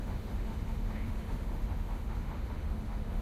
Hualien Station, Taiwan - Walking in the station
From the station hall, Walking through the underground passage, To the station platform, Zoom H4n + Soundman OKM II
Hualian City, Hualien County, Taiwan, 15 January